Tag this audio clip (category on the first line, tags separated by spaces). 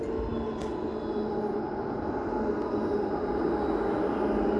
Sound effects > Vehicles
vehicle transportation tramway